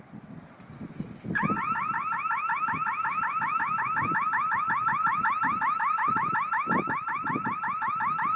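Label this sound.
alarm siren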